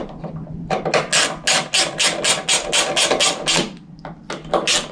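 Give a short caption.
Hand socket ratchet clicking in four quick runs, with pauses in between, as it tightens the two 10 mm bolts that hold a mower's air box onto the carburettor. A few loose clicks come before the first run.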